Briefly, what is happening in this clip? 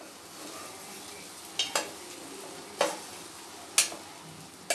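Steel ladle stirring chopped spiny gourd in an aluminium pot, scraping and clinking against the metal sides over a steady sizzle of frying oil and spices.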